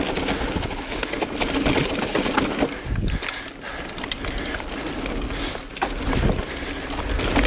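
Mountain bike rolling down a dry dirt singletrack: tyres on dry dirt and leaves, with the bike rattling and wind on the microphone. The noise eases off for about a second around two and a half seconds in, then builds again.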